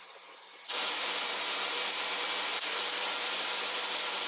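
DeWalt table saw and its shop vacuum dust extractor running steadily with the blade spinning free, ready for a cut. The noise comes in suddenly about a second in, over faint room tone.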